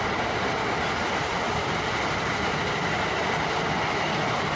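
Steady rumbling outdoor noise with no distinct events.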